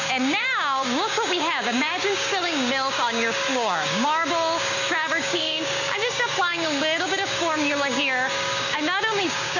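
Bissell CrossWave multi-surface wet/dry vacuum running, its motor giving a steady whine.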